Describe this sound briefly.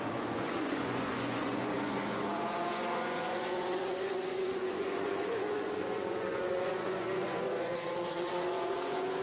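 Race car engines at full race pace, several cars passing one after another with their engine notes falling in pitch.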